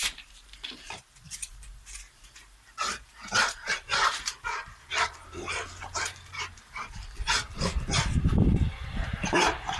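Dog barking in short, scattered barks, the loudest near the end, with a low rumble shortly before it.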